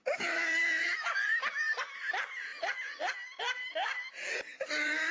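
Loud human laughter: a long held cry near the start and another near the end, with a run of short, rapid laughs in between.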